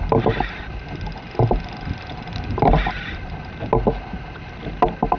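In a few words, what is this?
kayak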